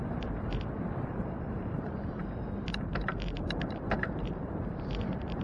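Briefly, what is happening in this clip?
Wind and road rumble on a bicycle-mounted camera while riding.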